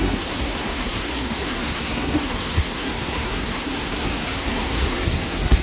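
A small stream rushing over rocky rapids: a steady rush of water.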